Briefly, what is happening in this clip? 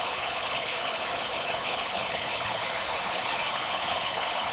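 HO scale model trains running on the layout: a steady mechanical whir and rattle of motors and wheels on the track.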